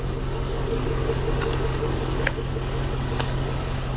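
A steady low mechanical hum with a faint regular pulsing, joined by a few faint high chirps and one sharp click about two and a half seconds in.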